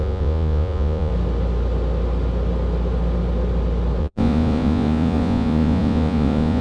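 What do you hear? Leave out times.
Frigidaire 15,100 BTU window air conditioner running in cooling mode: a steady rush of fan air with a constant hum.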